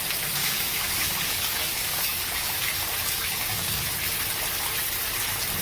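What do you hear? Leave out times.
Steady rain falling on a Chinese elm, a totem pole cactus and mulched ground: an even hiss made of many small drop ticks.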